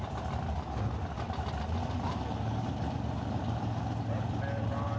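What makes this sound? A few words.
car engine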